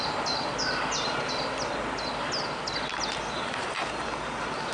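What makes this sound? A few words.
bird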